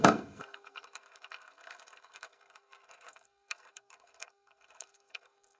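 Flat-bladed screwdriver unscrewing the two fixing screws of a plastic light-switch faceplate: a run of small clicks and scrapes, with a sharper click just after the start, thinning out toward the end as the plate comes free of the back box.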